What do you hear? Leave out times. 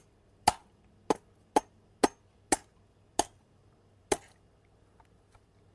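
A long knife chopping into the husk of a green coconut.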